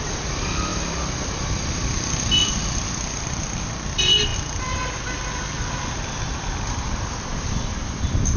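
Highway traffic passing: steady road noise from cars, trucks and motorcycles, with a brief horn toot near the middle. The rumble grows louder near the end.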